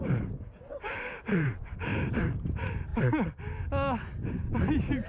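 A man's voice without words: gasps, panting and short cries that jump up and down in pitch, as from a startled player catching his breath.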